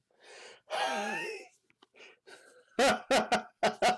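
A man's voice making no clear words: a short voiced sound about a second in, then from about three seconds in a loud run of short, throaty bursts, about five in two seconds.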